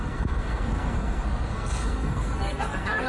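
Tram car running, with a steady low rumble and a single sharp knock about half a second in. Voices start near the end.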